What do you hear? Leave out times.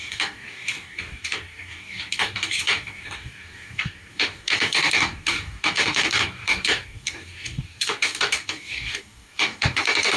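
Two steel spatulas chopping ice cream on a frozen steel plate.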